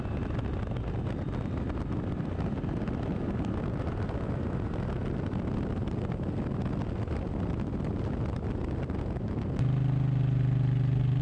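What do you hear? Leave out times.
Wind buffeting and road noise from a motorcycle at speed.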